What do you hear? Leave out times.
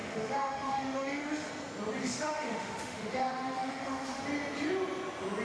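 Several 1/10-scale electric RC touring cars racing on a carpet track: their motors whine in overlapping tones that rise and fall in pitch as the cars speed up and slow through the corners.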